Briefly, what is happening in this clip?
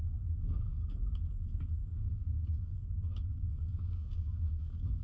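Steady low rumble of a double-decker passenger coach rolling along the rails, heard from inside the coach, with a scattering of sharp clicks and knocks.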